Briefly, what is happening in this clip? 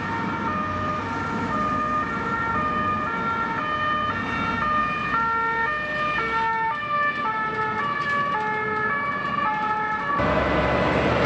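French two-tone emergency sirens: first several police vans' two-tone sirens overlapping as a convoy passes.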